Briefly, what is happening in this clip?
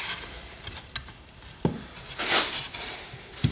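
Biscuit joiner's motor winding down after being switched off.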